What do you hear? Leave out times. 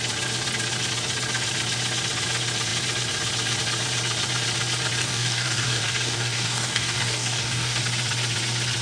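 LG mega-capacity top-loading washing machine spinning its drum while water sprays into the tub: a steady motor hum under a continuous hiss of spraying water.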